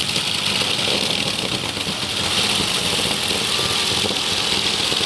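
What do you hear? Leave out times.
Twin supercharged Hemi V8 engines of a modified pulling tractor running steadily at the starting line, with flames shooting from the exhaust stacks.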